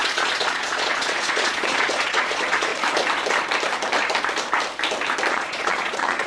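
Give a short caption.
Audience applauding.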